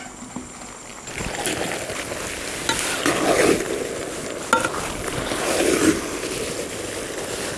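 Metal spatula stirring and scraping chicken in a large metal pan, with clinks of the spatula against the pan. The loudest is a sharp clank about four and a half seconds in.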